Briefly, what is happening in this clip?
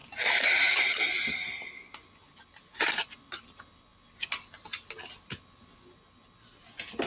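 Tarot cards being handled.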